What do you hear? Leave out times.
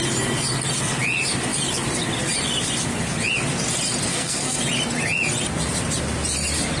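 Many caged birds chirping.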